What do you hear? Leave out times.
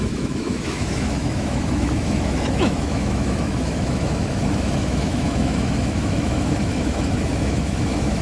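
A 1998 Chevrolet S10 Blazer's 4.3-litre V6 idling steadily, just started after an oil change with new oil cooler lines and filter adapter seals.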